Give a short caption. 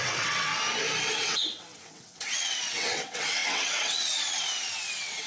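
Corded electric drill drilling into the side of a steel charcoal grill in four runs with short pauses. The motor whine rises at each start and sags in pitch as the bit bites. The holes are being drilled to give the coals more draft.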